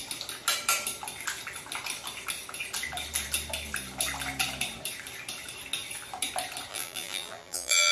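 Fork beating eggs in a ceramic bowl: quick, steady clicking of the tines against the bowl, several strokes a second. Near the end comes one louder, ringing clink.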